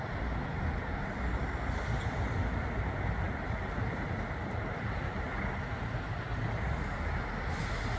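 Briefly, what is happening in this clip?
Steady low rumble of truck engines and traffic, with a few short hisses.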